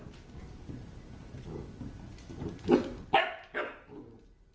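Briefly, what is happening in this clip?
A beagle puppy barking.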